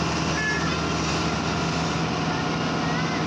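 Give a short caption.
Heavy diesel machinery engine running steadily at a low, even hum, with a few brief distant voices.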